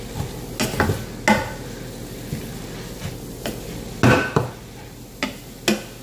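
Wooden spoon stirring fried cabbage in a stainless steel pan, knocking and scraping against the pan at irregular intervals, with the loudest knock about four seconds in.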